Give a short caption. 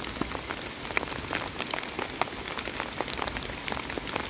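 Steady rain falling on open water, a dense patter of many small drops.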